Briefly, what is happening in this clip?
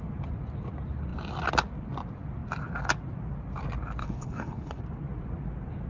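Scattered clicks and scrapes of close handling by a hand at the phone.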